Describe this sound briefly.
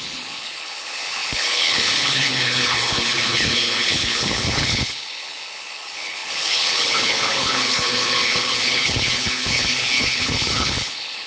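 Handheld angle grinder cutting into a perforated metal 50x50 cable tray.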